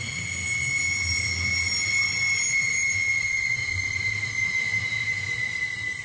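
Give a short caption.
Freight train wagons rolling through a tight curve, their wheel flanges squealing in several high tones at once over a low rumble of the wheels.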